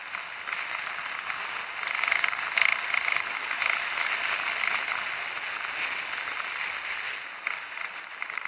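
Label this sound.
road noise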